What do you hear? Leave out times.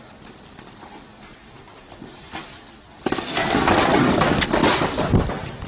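A wire display bin full of plastic play balls rattles as someone climbs it.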